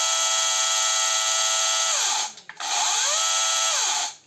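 Oregon CS300 36-volt cordless chainsaw running with no load, a steady whine with chain noise. It winds down about two seconds in, spins up again on the trigger, and winds down once more near the end. The noise comes mainly from the chain itself.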